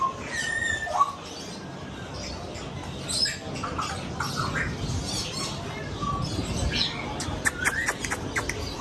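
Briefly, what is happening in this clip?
Many caged pet birds, parakeets among them, chirping and squawking in short, overlapping calls.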